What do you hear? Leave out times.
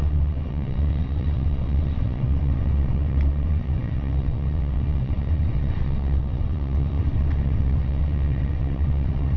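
Tokaido Shinkansen Nozomi running at speed, heard inside the passenger cabin: a deep, even rumble that holds steady throughout.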